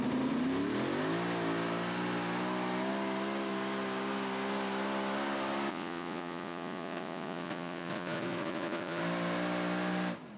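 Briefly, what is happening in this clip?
Supercharged V8 Hemi engines of a pulling tractor running loud.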